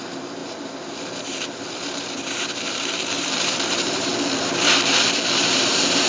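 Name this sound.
welding arc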